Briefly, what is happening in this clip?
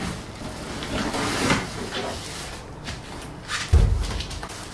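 Unpacking noises: a cardboard shipping box scraping and rustling as it is pulled off a plastic-wrapped foam block.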